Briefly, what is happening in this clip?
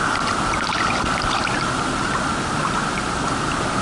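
Shallow water rippling and lapping against a camera held at the surface, with small trickles and scattered light ticks of water.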